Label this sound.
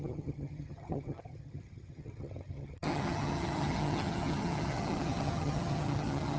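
diesel engine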